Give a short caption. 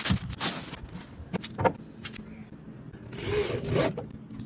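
Protective plastic film being peeled off a polycarbonate canopy sheet: several rasping, crackling pulls with pauses between.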